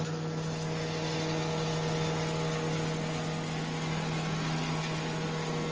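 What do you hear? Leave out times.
Wood powder milling machine (wood flour mill) running at speed, grinding wood shavings into powder: a loud, steady mechanical drone with a strong constant low hum.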